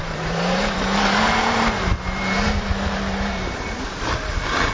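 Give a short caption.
Off-road 4x4 engine revving hard and easing off again and again, its pitch climbing and falling back several times, with a rushing noise throughout.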